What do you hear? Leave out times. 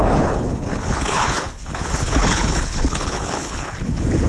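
Wind buffeting the microphone and skis hissing and scraping over packed snow during a downhill ski run.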